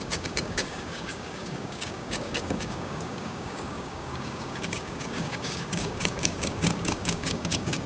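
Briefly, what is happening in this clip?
A knife scraping the skin off a piece of ginger root in quick repeated strokes.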